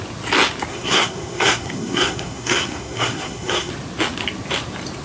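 A bite into a thin, crispy curry-flavoured potato cracker, then crunchy chewing at about two chews a second, growing fainter.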